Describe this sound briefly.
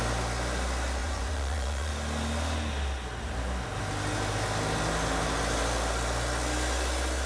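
Modified Volkswagen Gol's engine making a full-throttle run on a chassis dynamometer: it holds low revs.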